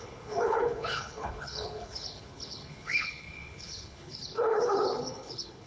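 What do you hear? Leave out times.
Stray dogs barking in several bouts of quick, repeated barks with pauses between them.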